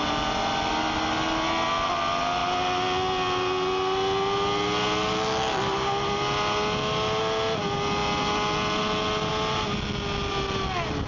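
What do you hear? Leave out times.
Suzuki GSX-R 1000 K8's inline-four engine at full racing pace on track, over wind noise.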